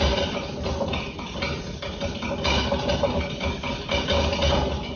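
Open-faced spinning reel being cranked steadily by hand, its gears whirring quietly as new fishing line winds onto the spool.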